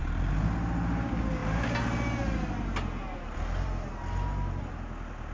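Tractor engine running, growing louder right at the start and easing off again near the end, with one sharp metallic clank from the hitch linkage about two and a half seconds in.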